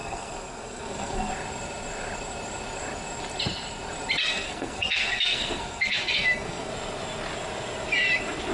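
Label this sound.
bird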